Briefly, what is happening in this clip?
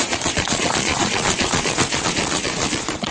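Crinkling and rustling of clear plastic wrap handled by fingers, a dense crackle full of small clicks and taps.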